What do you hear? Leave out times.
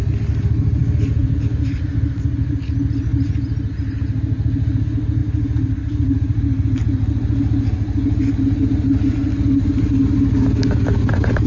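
A 2005 Chevy Silverado's 5.3-litre V8 idling steadily through a Flowmaster 10 Series exhaust: a deep, even rumble.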